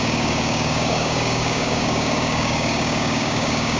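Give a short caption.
The homebuilt bandsaw mill's 18 hp Kohler engine running steadily, turning its belt-driven 24-volt alternator.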